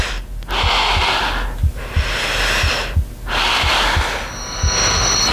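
A person breathing heavily, long noisy breaths with short pauses between them, over faint low thuds about three a second. A brief high whine sounds near the end before the sound cuts off abruptly.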